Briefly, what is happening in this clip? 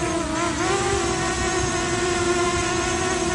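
SJRC F11 4K Pro quadcopter's brushless motors and propellers whining at a steady pitch as it comes down to land.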